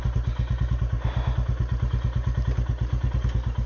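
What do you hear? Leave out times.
Royal Enfield Himalayan's single-cylinder engine chugging at low speed on a rough dirt track.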